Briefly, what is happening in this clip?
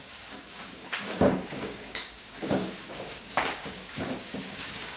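Packing paper and foam wrap crinkling and tearing as a new bike is unwrapped, with irregular knocks and clunks from handling the parts.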